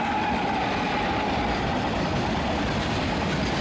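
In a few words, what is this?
freight train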